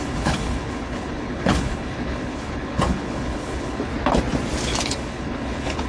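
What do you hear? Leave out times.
Stones knocking against each other as rocks are picked up and set down by hand.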